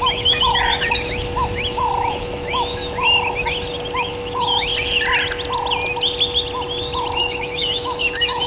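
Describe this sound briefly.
Wild birds chirping and chattering in the bush.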